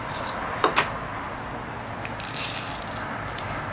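Small plastic diamond-painting drills rattling and clicking in a plastic tray, with a few sharp clicks and a brief hissy patch of grains sliding.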